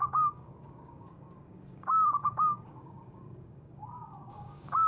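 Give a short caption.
Zebra dove (perkutut) cooing.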